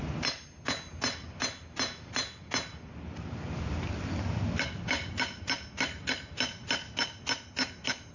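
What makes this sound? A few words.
hammer on anvil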